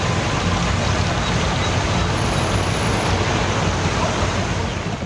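Steady low rumble and hiss of a motor vehicle running with road and traffic noise, cutting off abruptly near the end.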